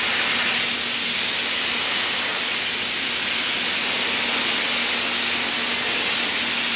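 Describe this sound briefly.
Abrasive blasting nozzle running continuously, a steady hiss of air and grit striking rusted truck body metal to strip the rust, with a low steady hum underneath.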